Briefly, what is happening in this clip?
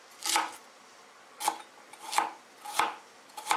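Chef's knife slicing eggplant on a plastic cutting board.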